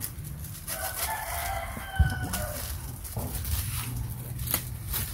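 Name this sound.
rooster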